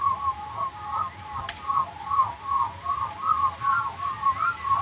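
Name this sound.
animal calls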